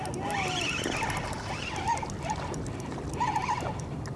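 Steady wind noise on the microphone over open water from a strong gusty wind, with a few faint, short wavering tones.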